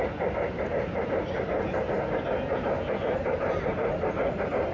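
Sound system of a large-scale model Union Pacific Big Boy steam locomotive giving a steady, even chuffing rhythm as the locomotive runs.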